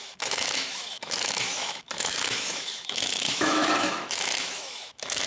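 Cordless impact wrench hammering in about six short bursts, loosening cylinder head bolts.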